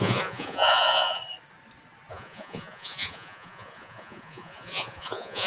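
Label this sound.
plastic packaging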